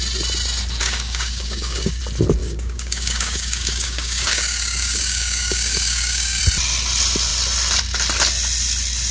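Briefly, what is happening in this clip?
Battery-powered Thomas & Friends toy train motors whirring, their gears and wheels rattling on plastic track as two engines push against each other.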